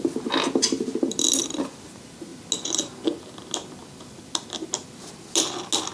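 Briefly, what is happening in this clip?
Small metal clicks and a fine rapid scraping-ticking as a bolt, washer and nut are handled and run onto the bolt through a wooden star knob, clamping its glued base.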